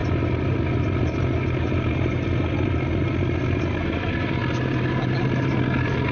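Boat's engine running steadily, a constant low drone heard on deck while under way.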